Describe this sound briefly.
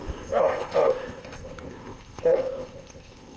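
A rabbit dog barking.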